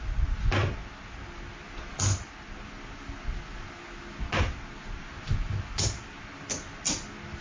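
Casino chips clicking together as they are picked up, set down and stacked: about seven sharp, separate clicks at irregular intervals.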